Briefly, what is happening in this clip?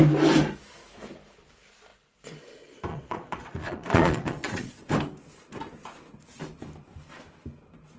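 A metal PC case side panel being fitted and screwed on: a run of knocks, clicks and scrapes, some of them sharp and loud.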